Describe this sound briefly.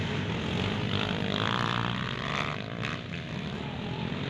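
Several dirt bike engines running at high revs as trail bikes race past, loud throughout.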